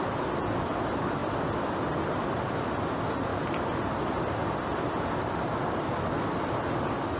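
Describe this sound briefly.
Shallow mountain stream rushing over rocks and a small cascade, a steady unbroken water noise.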